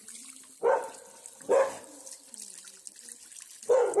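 Water running from a newly fitted washbasin pillar tap over hands being rinsed in the basin, a steady splashing hiss. Four short, loud calls cut across it, one about a second in, another just under a second later, and a quick pair near the end.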